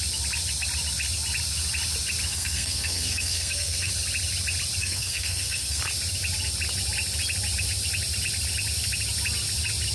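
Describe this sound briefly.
Outdoor pond-bank ambience: insects trilling in a fast, even pulse, with a few short bird calls and a steady low rumble underneath.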